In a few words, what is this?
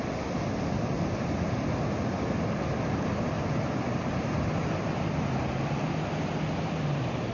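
ocean waves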